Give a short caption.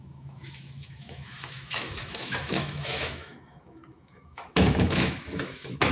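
Footsteps and rustling on a hard floor.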